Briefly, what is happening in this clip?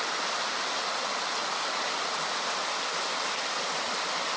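Small creek rushing steadily over rocks and little cascades, a constant even rush of water.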